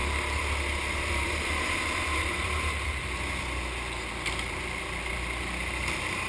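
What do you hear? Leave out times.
Racing go-kart engine running hard through a lap, its note rising and falling with the throttle through the corners. Two brief sharp knocks stand out.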